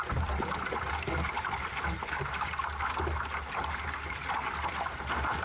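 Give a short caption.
Water rushing and splashing along the hull of a small sailboat under way, a steady wash with a fluttering low rumble of wind on the microphone underneath.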